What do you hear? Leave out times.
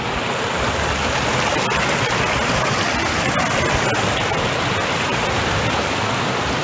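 Shallow rocky stream rushing and splashing over stones, a steady loud rush of water.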